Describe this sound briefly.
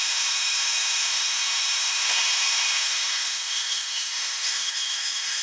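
Handheld high-speed rotary tool running continuously with a high-pitched whine, its pitch dipping and wavering as the bit cuts into the droid's wooden frame.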